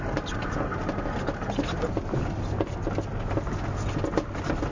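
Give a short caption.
A loaded car driving over a rough gravel track, heard from inside the cabin: a steady low engine hum under irregular knocks and rattles from the bumpy ride and the cargo in the back.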